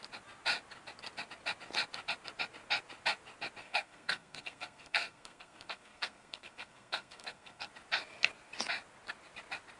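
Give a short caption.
Cavalier King Charles spaniel panting hard with her mouth open and tongue out.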